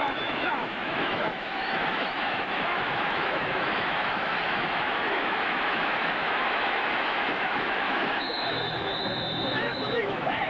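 Stadium crowd noise during a football play, with shouts from players on the field. A long, high referee's whistle sounds in the last second and a half as the play is blown dead.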